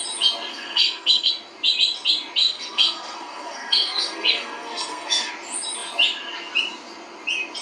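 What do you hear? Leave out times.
Bird chirping from a cat-game video played through a television: short high chirps in quick clusters, over a steady low hum.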